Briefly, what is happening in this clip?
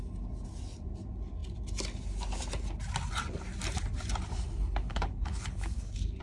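Paper rustling and crinkling as sheets of photo paper and an instruction booklet are handled.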